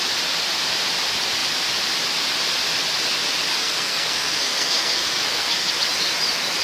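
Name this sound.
river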